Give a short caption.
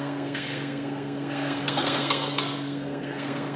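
Wooden boards knocking and thudding as a heavy bench top of old barn boards is shifted on wooden sawhorses: a few separate sharp knocks.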